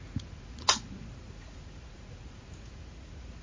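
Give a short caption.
Typing on a computer keyboard.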